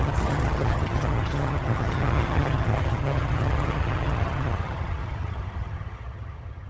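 Steady outdoor background noise with a strong low rumble, fading out over the last three seconds.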